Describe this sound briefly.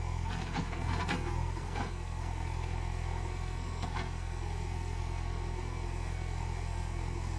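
Steady engine-idling sound, a low even rumble like a heavy diesel excavator at idle.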